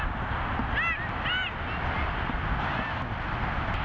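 Outdoor wind rumbling steadily on the camcorder microphone. A couple of short, high, arching calls come about a second in and again half a second later.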